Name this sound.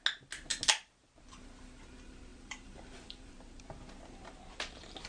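kitchen items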